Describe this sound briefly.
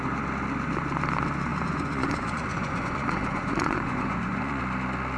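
Snowmobile engine running steadily, with small shifts in pitch. A few sharp clicks cut through it.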